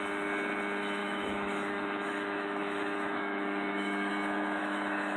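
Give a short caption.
Rotax 503 two-cylinder two-stroke engine of a Mosquito ultralight helicopter running at high power at a steady pitch, together with its spinning main rotor, as the helicopter lifts off the ground into a low hover late in the clip.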